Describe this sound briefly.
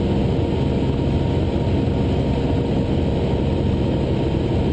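Cessna 175's piston engine and propeller running at a steady cruise power in flight, a constant even drone heard from inside the cockpit.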